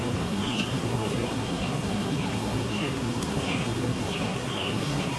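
Outdoor ambience: a steady low background rumble with a short high chirp repeating about every two-thirds of a second.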